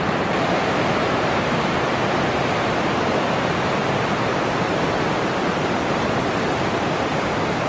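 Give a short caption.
Steady rush of fast-flowing water from the white-water mountain river and waterfalls, an even, unbroken noise throughout.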